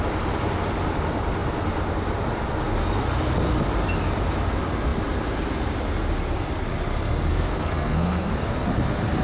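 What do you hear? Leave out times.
Steady rush of wind on the microphone of an e-bike riding through slow city traffic, mixed with the running of the cars and bus around it.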